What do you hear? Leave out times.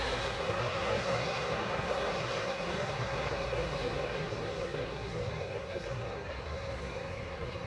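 Airbus A320's twin IAE V2500 turbofan engines at taxi power.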